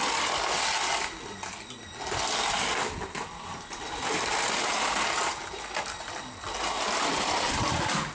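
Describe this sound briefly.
Small electric drive motors of a beetleweight combat robot whining in short stop-start bursts as it drives over floor tiles. The jerky on-off driving comes from relay-based model-railway speed controllers, which give only clunky control.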